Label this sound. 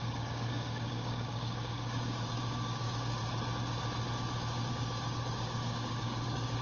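tractor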